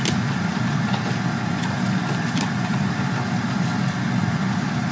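A steady low hum of background noise, with a few faint clicks as basketball trading cards are flipped by hand.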